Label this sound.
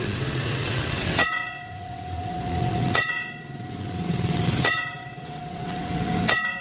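crossing bell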